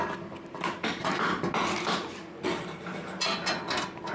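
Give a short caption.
Hands handling a sheet-metal MCB distribution box and its cover, making many irregular clicks, taps and scrapes of metal on metal and plastic.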